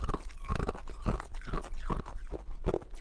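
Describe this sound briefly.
Hard clear ice being chewed, close to the microphone.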